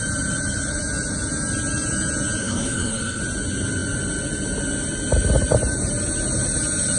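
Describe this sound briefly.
DJI Neo mini drone hovering on aftermarket Gemfan D51 propellers: a steady whirring hum with a thin high whine held on one pitch.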